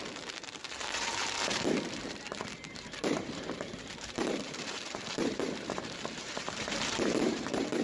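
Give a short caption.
Fireworks battery firing.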